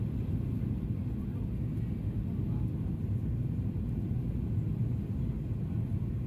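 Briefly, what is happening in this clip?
Steady low rumble inside the cabin of a Boeing 737-800 on approach, heard from a window seat over the wing: its CFM56-7B turbofans and the airflow over the extended flaps.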